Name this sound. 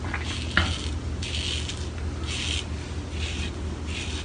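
safety razor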